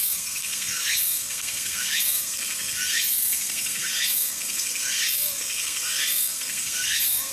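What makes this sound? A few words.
animal call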